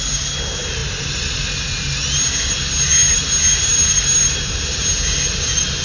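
High-speed air-turbine dental handpiece whining as its bur cuts depth grooves into a plastic typodont tooth for a crown prep. About half a second in, the pitch sags for about a second as the bur bears on the tooth, then climbs back to a steady high whine.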